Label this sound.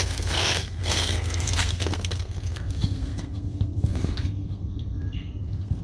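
leaf rustling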